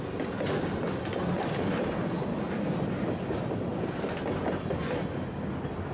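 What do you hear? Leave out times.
Tank cars of a freight train rolling slowly past, their steel wheels clicking in an uneven rhythm over rail joints.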